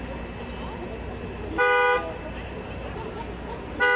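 A vehicle horn sounding two short honks about two seconds apart, each a steady multi-tone blast of under half a second, the second starting right at the end.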